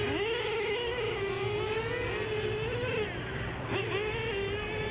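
Radio-controlled model race cars running on the track, their small high-revving motors whining and rising and falling in pitch as they speed up and slow down through the corners, several overlapping. A short knock about three and a half seconds in.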